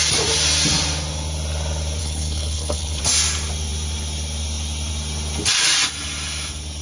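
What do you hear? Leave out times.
Emmegi Itaca Solution Automatic corner crimper running through its cycle with a steady machine hum. Three sharp metallic clicks come as its pneumatic pressers and clamps move.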